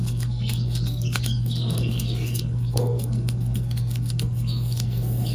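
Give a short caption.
Hands pressing and rubbing a painted leaf flat onto paper to make a leaf print: soft rustling and scratching of paper and leaf, with scattered small ticks, over a steady low hum.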